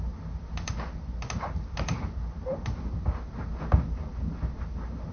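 Irregular, scattered clicks of computer keys or buttons at a desk, with the loudest near the start and around three and a half seconds in, over a low steady hum.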